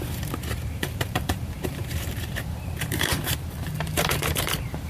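Paper seed packet crinkling and being tapped in the hand as tiny seeds are shaken out of it, with scattered light clicks, one sharp click a little past halfway and a quick run of clicks soon after.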